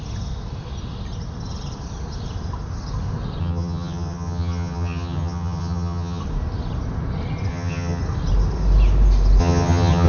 Piazza della Pace, Sassoleone BO, Italy - Sassoleone Piazza della pace ambience
Sassoleone Piazza della pace ambience, recorded with a Sony PCM-M10
EMR, Italia